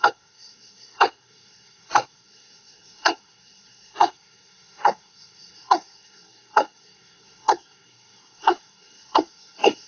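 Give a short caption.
Watercock calling.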